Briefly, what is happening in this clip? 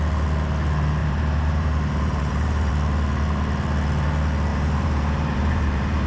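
Small passenger ferry's engine running steadily under way, a loud low hum.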